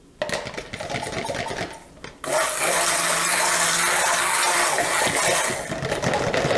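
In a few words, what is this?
stick blender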